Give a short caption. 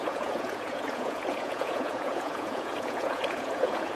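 Birds chirping over wind buffeting the microphone in an open safari jeep.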